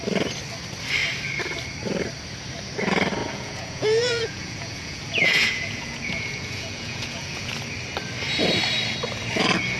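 Long-tailed macaques giving short calls about once a second. A wavering call comes a little past four seconds in, then the loudest, a sharp squeal, about halfway through, with two more calls near the end.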